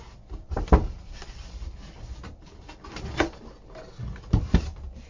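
A cardboard box being opened and handled: rustling and scraping of the flaps, with several sharp knocks, the loudest about half a second in and two close together near the end.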